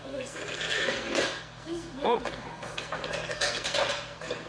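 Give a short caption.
A small toy train engine pushed and rolling along a wooden toy railway track, with scattered light clicks and knocks as it runs over the track joints and curves. Soft voices are heard underneath.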